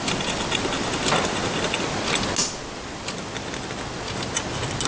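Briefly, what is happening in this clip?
Light scattered clicks and taps of a multimeter and its test probes being handled against a distributor breaker plate during a continuity check.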